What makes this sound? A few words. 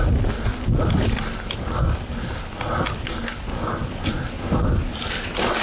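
footsteps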